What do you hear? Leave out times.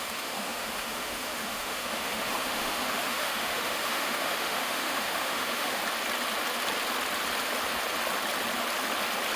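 Small woodland creek running over rocks in little cascades.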